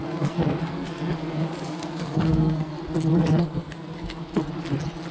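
A swarm of giant honey bees buzzing in a steady, dense hum around their open nest, with a few short knocks from handling the comb.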